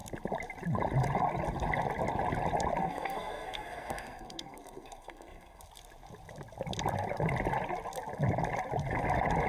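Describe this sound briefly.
A scuba diver breathing through a regulator underwater.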